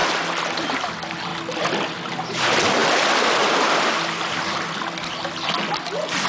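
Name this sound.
waves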